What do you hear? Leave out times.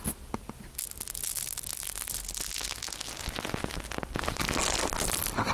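Bubbly slime crackling, popping and squishing right against an earphone's inline microphone pressed into it, picked up through that microphone: a dense run of irregular small clicks and sticky rubbing.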